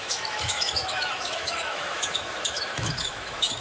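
Basketball dribbled on a hardwood court, with a few low bounces and scattered sneaker squeaks, over steady arena crowd noise.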